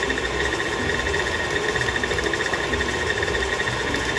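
Electric mixer running steadily, beating butter and sugar into cookie dough, a constant whirr with a fine rapid flutter.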